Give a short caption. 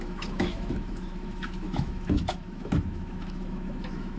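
Outboard motor running steadily, with water splashing and lapping against an aluminium boat hull.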